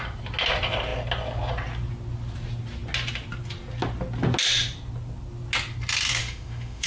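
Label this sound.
ratchet wrench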